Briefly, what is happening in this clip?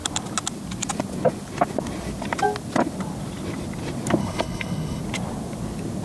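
Scattered light clicks and knocks of hand tools against a small plastic project box.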